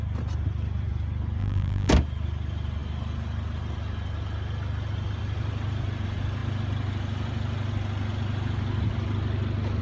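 2016 Mercedes-Benz CLA45 AMG's 2-litre turbocharged inline four-cylinder engine idling steadily, with a single sharp knock about two seconds in.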